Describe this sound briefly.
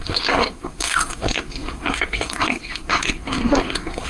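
Close-miked chewing and biting of a blueberry cream cheese doughnut with a crumb topping: many small, irregular crunches and wet mouth clicks as the soft dough is chewed.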